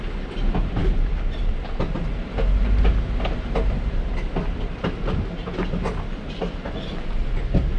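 A vehicle rolling slowly over a bumpy dirt road: a steady low rumble from the engine and tyres, with irregular clicks, knocks and rattles all the way through.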